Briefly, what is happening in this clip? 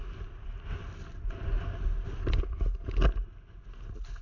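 Strong wind buffeting the microphone in an uneven, gusting rumble. Over it, skis scrape across wind-crusted snow, with frequent sharp clicks and knocks.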